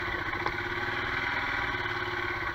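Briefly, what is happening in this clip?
Royal Enfield Himalayan's single-cylinder engine running at low revs as the bike climbs a slippery grassy track.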